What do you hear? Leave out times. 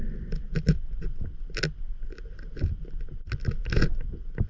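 Muffled underwater sloshing and rushing of water around the diver's camera, coming and going in stretches, with a few sharp knocks and clicks.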